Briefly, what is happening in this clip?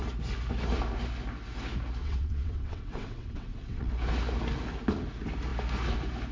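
Clothing rustling and swishing as jacket layers are pulled on and adjusted, with a few sharp thumps, over a low steady hum.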